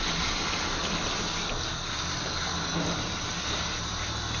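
Steady rush of water from a grooming tub's hand sprayer, spraying over a dog's wet coat and streaming down into a metal tub.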